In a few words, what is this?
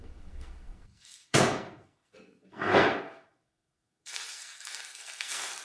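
paper wrapping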